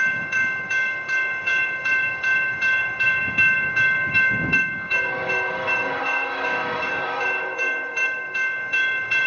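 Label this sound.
train horn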